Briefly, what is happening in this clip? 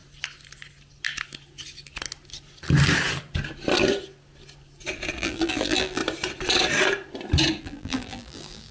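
Small plastic toy pieces, building blocks and jigsaw puzzle pieces, clicking and clattering as hands handle and sort them on a tabletop. The sounds come in bursts of quick clicks and rattles with short pauses between.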